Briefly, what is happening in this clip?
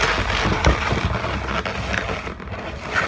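Latex modelling balloons being twisted and handled, the rubber rubbing, squeaking and crinkling against itself and the hands, with a few sharp clicks.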